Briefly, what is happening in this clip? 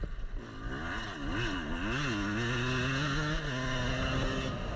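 Yamaha motocross bike's engine revving up and dropping off again and again as it is ridden hard around a dirt track, pitch climbing under throttle and falling between corners, with wind rush on the on-bike camera microphone.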